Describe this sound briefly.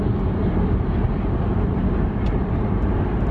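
Steady road and engine noise inside a moving car's cabin, a low rumble with a constant hum, with a few brief snatches of voice.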